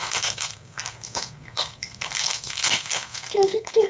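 Plastic sweet packaging crinkling and crackling in irregular bursts as it is handled.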